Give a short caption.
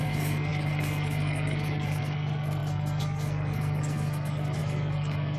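Boat engine idling, a steady low hum that does not change.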